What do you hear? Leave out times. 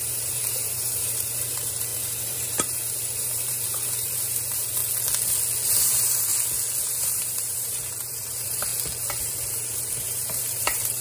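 Sliced beef and garlic sizzling in a hot wok, stirred with a wooden spatula that scrapes and knocks against the pan now and then. A steady low hum runs underneath.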